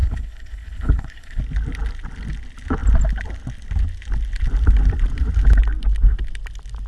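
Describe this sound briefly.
Muffled underwater sound picked up through a camera's waterproof housing on a wooden speargun: a low rumble of water moving past as the spearfisher swims, rising and falling, with irregular knocks and thumps.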